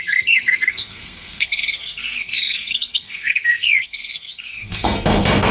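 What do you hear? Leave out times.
Small birds chirping and twittering in quick, repeated calls.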